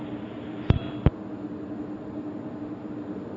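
Steady hiss and faint hum of an open launch-commentary audio line between callouts, broken about a second in by two sharp clicks about a third of a second apart, like a microphone key clicking on and off.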